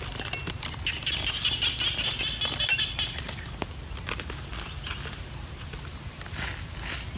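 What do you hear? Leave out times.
A steady, high-pitched insect drone runs throughout. Over it come intermittent light rustles and small clicks as a plastic food bag and utensils are handled.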